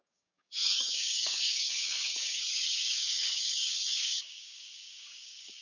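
R2-D2 Instant Pot electric pressure cooker venting steam through its release valve on quick release: a loud hiss starts about half a second in, then drops to a quieter, steady hiss about four seconds in.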